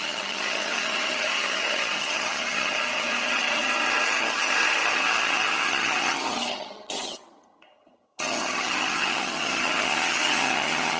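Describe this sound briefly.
Cheap pneumatic air hammer with a chisel bit chattering as it cuts through the steel lid of a 55-gallon drum.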